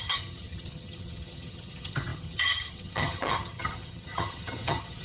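Diced onion, beans and red bell pepper sizzling in oil in a non-stick frying pan, with a steel spoon clicking as the pepper is scraped in, then a wooden spatula stirring and knocking against the pan several times.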